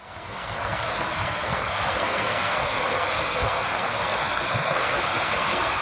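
Steady wash of gentle sea waves breaking on the shore. It fades in after a brief dropout to silence at the very start.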